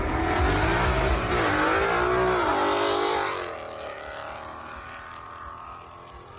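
Ford Mustang with an aftermarket exhaust accelerating hard past. The engine note climbs and drops back twice at gear shifts, then the sound fades as the car pulls away.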